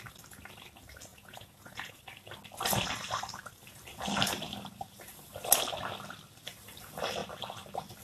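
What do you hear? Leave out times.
Hot oil sizzling and crackling around a pua deep-frying.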